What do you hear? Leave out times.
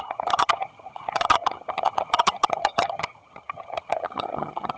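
Water sloshing and gurgling right against the microphone, with many sharp clicks and crackles throughout.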